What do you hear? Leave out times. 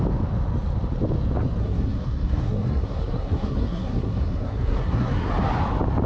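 Wind buffeting the microphone of a helmet-mounted camera on a moving bicycle, a steady low rumble.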